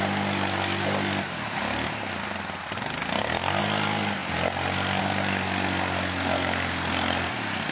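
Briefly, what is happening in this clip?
2006 Yamaha Kodiak 450 ATV's single-cylinder engine running under heavy load while its tyres churn in deep, sticky mud as the quad sits bogged down.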